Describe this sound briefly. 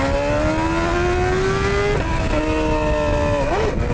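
BMW S1000's inline-four engine accelerating hard through the gears.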